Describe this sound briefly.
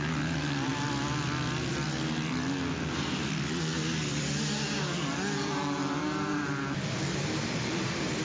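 Several motocross bikes' engines running hard, their pitch rising and falling as the riders open and close the throttle.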